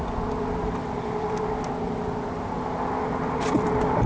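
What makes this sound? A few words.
cooler lid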